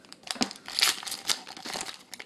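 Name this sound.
foil wrapper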